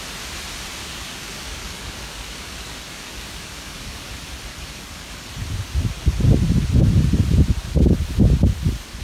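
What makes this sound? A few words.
car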